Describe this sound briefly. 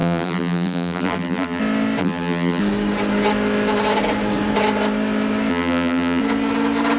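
Toyota MR2 race car's four-cylinder engine at high revs on track.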